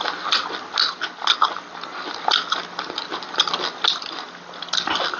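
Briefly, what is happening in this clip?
Close-up chewing of beef tripe and rice: wet, sticky mouth clicks and smacking going on all through.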